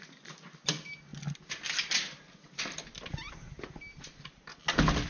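Footsteps in slide sandals on a tiled floor, then the front door and its metal security screen door being unlocked and opened: a series of sharp clicks, knocks and rattles, with a loud bang near the end as a door is pulled shut.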